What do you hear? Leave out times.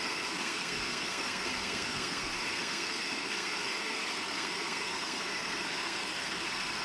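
Band sawmill running steadily, its blade cutting lengthwise through a large log as the timber is fed through.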